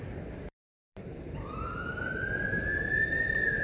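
A siren's long wail that rises slowly in pitch from about one and a half seconds in, then begins to fall, over steady background crowd noise. The audio cuts out completely for about half a second just before a second in.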